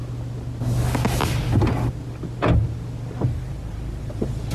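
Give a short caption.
Inside a car cabin.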